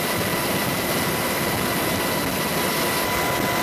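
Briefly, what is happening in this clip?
AH-64 Apache helicopter's twin turboshaft engines running steadily.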